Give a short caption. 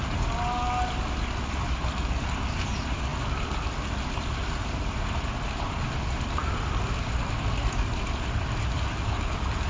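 Steady outdoor background noise: a low, fluctuating rumble of wind on the microphone under an even hiss.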